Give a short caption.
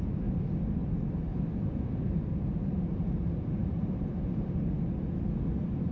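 Airbus A320-200 heard from inside the passenger cabin: a steady, even low rumble of engines and airflow, unchanging in level, with a few faint ticks.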